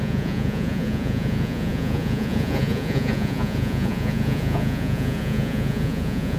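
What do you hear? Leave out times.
Riding lawn mower engine running steadily at a constant speed as the mower pushes gravel with its front blade.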